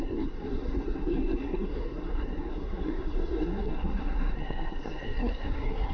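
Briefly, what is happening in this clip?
Electric commuter train accelerating, its traction motors whining in a tone that climbs steadily in pitch as speed builds, over a steady low rumble of wheels on rail, heard inside the front of the train.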